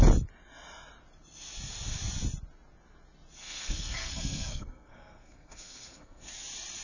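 Breath blown hard through a plastic drinking straw at wet ink on paper: four airy blows of about a second each, with short pauses between. The first is the loudest, with a low rumble of air buffeting the microphone.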